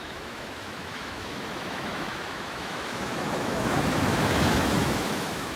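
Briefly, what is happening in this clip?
Ocean surf.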